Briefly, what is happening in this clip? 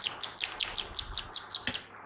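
Fast, wet mouth sounds close to a microphone.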